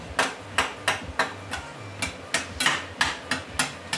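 A spatula tapping and striking against a skillet over and over, about three to four times a second, as it chops browning ground beef into fine crumbles.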